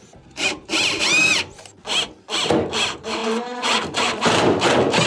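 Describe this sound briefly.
Cordless drill/driver running in many short bursts, its motor whine rising and falling in pitch, as screws are driven back into a dryer's door hinge.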